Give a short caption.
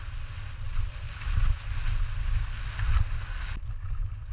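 Mountain bike riding fast down a rough dirt and stone trail, heard from a helmet camera.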